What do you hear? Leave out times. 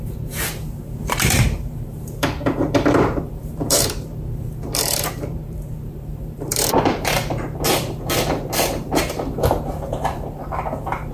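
Scattered clicks, knocks and clunks of hands working on the Jeep Wrangler YJ's dash and windshield fittings.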